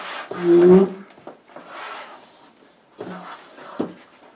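Hand pump inflating an inflatable kayak, with strokes of air rushing through it. The two loudest strokes, in the first second, carry a low squeaky honk; later strokes are fainter and slower, with a click near the end.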